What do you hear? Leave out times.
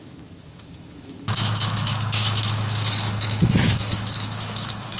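Light clicking and rattling of steel wire being wrapped around a metal fence T-post by gloved hands.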